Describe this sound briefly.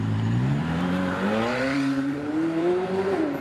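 McLaren Senna's twin-turbo V8 accelerating away.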